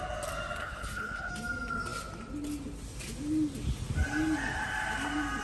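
A dove cooing: a low, arched note repeated about once a second through the second half, over scattered clicks and some higher held tones.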